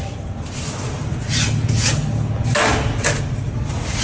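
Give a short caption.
Masonry hand work with bricks and a trowel: a run of irregular scrapes and short knocks.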